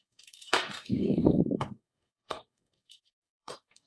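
Clay hydro grains crunching and clicking as they are pushed by hand into a small plastic net basket. A rustling crunch runs through the first two seconds, then a few separate light clicks follow.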